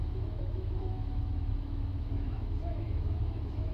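A loud, steady low rumble with faint fragments of a person's voice over it.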